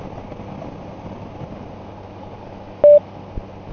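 2019 Honda Gold Wing's riding noise, a steady engine and wind hum picked up by the helmet camera, becoming quieter after about two seconds. About three seconds in a click and one short beep, and right at the end another click and a slightly higher beep: the Sena 10C Pro helmet camera's recording tones.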